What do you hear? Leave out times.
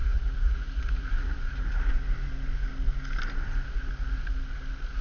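Dog sled running along a snow trail: a steady hiss of the runners over the snow with wind buffeting the microphone, and a few light knocks as the sled jolts.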